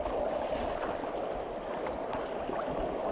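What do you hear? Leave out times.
Water sloshing and lapping close to the microphone at the surface, a steady noisy wash.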